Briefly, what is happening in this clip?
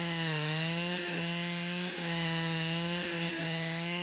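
Two-stroke brush cutter running at high revs without pause.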